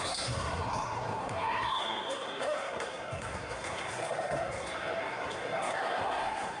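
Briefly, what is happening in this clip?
Players' voices and calls echoing in a large gymnasium, with repeated knocks of a volleyball bouncing and being hit on the hardwood court.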